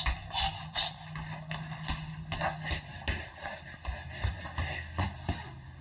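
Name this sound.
knocking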